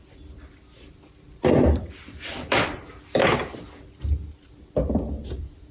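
Five knocks and thumps, about a second apart; the first is the loudest and the last drags a little longer.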